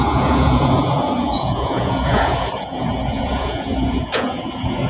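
A heavy truck's engine idling under a steady hiss, with a few brief high squeaks in the middle and a sharp click near the end.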